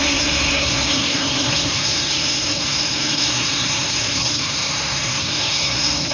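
Table saw running steadily while cutting 6 mm marine-grade plywood: a loud, constant sawing noise with a steady hum under it.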